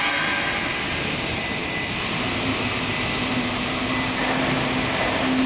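Steady mechanical running noise with a constant hum. It opens with a brief ringing sound that fades within about a second.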